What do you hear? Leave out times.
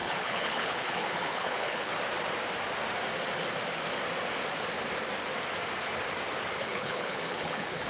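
O-gauge model trains running on three-rail track: a steady rattle and whir of small wheels and gear-driven motors.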